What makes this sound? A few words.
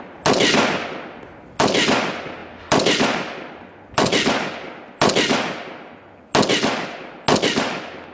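rifle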